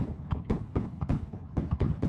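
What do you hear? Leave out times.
Starmine fireworks: aerial shells fired in rapid succession and bursting with sharp bangs.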